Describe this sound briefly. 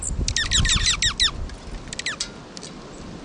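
A small songbird calling.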